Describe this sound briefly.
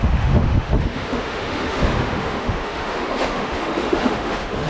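Water rushing steadily along the concrete channel of a river rapids ride, heard from the round raft.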